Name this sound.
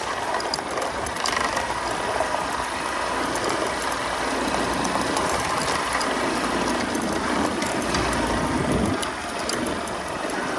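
motorcycle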